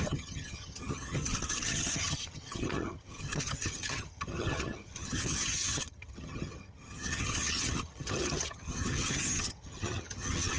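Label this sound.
draw knife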